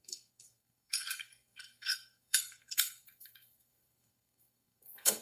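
Light metallic clinks and rattles of metal hardware being handled, in short scattered bursts, with a louder clatter near the end.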